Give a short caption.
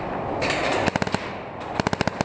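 Paintball markers firing.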